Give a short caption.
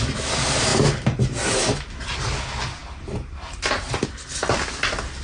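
Hands crushing and crumbling blocks of reformed gym chalk, giving irregular dry crunches with soft powdery crumbling between them.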